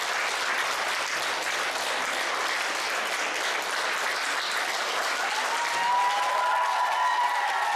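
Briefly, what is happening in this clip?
Audience applauding steadily, dense continuous clapping.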